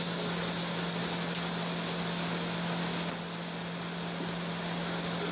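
Steady mechanical hum: a constant low tone under an even hiss, the hiss easing a little just past halfway.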